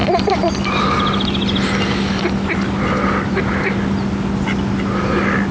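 Mallard ducks quacking on and off in short calls, with a few sharp clicks and a steady low hum underneath.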